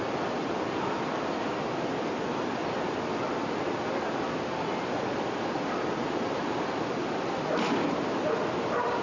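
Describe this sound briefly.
Heavy rain pouring steadily on a covered arena's roof.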